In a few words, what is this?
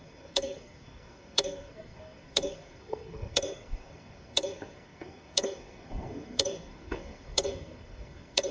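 clock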